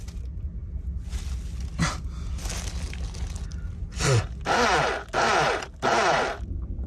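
Small personal blender pulsed in three short bursts in the second half, each about half a second, grinding Hot Cheetos into crumbs, over a steady low hum.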